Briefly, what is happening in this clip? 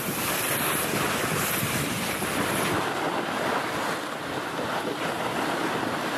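Plastic ice-fishing sleds dragged over fresh snow, a steady scraping hiss with the crunch of footsteps.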